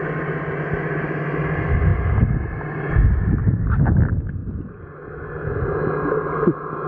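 A steady engine drone heard underwater, with water rushing around the microphone as the camera swings about three to four seconds in.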